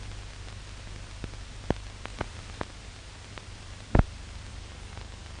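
Background noise of an old newsreel soundtrack: a steady low hum and hiss, broken by scattered clicks and pops, the loudest about three and a half seconds in.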